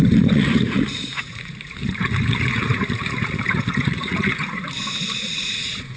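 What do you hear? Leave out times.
Scuba regulator exhaling underwater.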